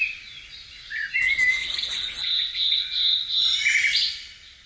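Logo intro sound of high, bird-like chirps and short rising glides, with a brief shimmering hiss about one and a half seconds in and a held high whistle after it, fading out near the end.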